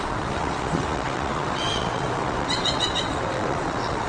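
Small birds calling over a steady hiss: one short whistled call about two seconds in, then a quick run of high chirps a second later.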